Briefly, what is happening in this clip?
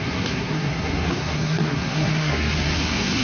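A car passing close on a wet, slushy road.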